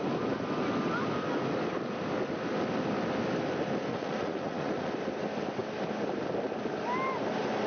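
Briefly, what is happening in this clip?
Motorboat engine running steadily at towing speed, heard under heavy wind buffeting on the microphone and the rushing of water and spray.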